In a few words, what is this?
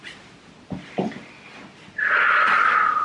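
breathing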